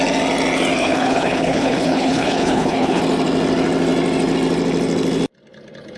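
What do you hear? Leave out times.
Simulated V8 engine sound from the sound module of a 1/10-scale Traxxas TRX-4 RC crawler, a steady idle that grows louder.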